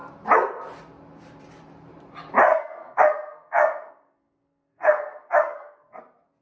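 Seven-month-old Belgian Malinois barking: about eight short, sharp barks in three bunches.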